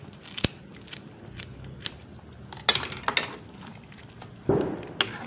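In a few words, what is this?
scissors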